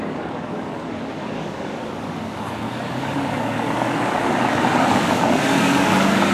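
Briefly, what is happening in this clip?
Sports cars driving off past the listener one after another, engines revving as they accelerate.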